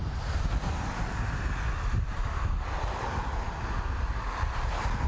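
Loud wind buffeting the microphone of a camera riding on a moving bicycle, over a steady rushing hiss of air and road noise.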